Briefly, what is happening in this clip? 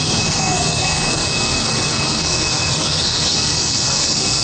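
Steady hiss with a thin, constant high-pitched whine under it: the recording's own background noise, with no distinct event.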